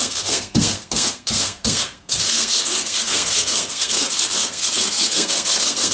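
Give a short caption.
Hand sanding with sandpaper on a block over cured epoxy and woven glass matting in a fibreglass boat's keel, a scratchy rasp of rapid back-and-forth strokes, feathering the trimmed mat edge flush.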